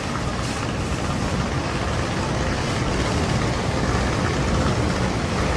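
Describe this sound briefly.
A boat engine drones steadily and loudly.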